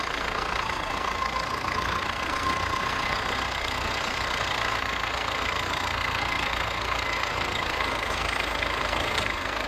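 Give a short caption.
Nuffield 4/60 tractor's four-cylinder engine running steadily as the tractor pulls a mounted plough.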